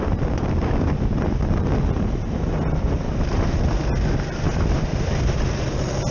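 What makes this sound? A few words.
kart engine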